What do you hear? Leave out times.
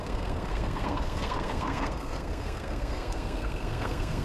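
Mountain bike riding down a rocky trail: a steady rumble of tyres and wind on the microphone, with frequent knocks and rattles as the bike goes over the rocks.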